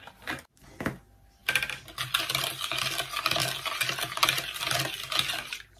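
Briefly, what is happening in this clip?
A metal spoon stirs quickly round a plastic bowl of milk mixture, a fast, steady scraping and clicking.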